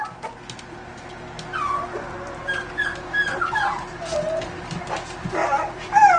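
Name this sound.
puppy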